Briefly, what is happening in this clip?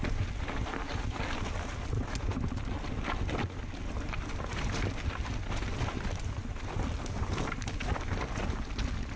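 Wind buffeting the camera microphone during a fast mountain-bike descent, with the tyres of a Santa Cruz Blur cross-country bike crunching over loose rock and the bike knocking and rattling over the bumps throughout.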